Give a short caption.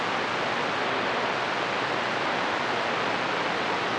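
CB radio receiver putting out steady static hiss, the open-band noise heard when no station is coming through.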